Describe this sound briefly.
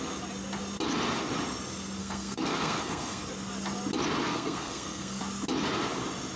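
Diesel pile hammer driving a PHC spun concrete pile.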